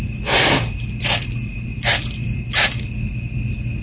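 Spray bottle spritzing 5% salt water onto knife blades: four short hissing sprays about a second apart, the first the longest and loudest.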